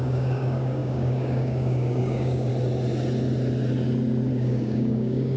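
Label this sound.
trolling motor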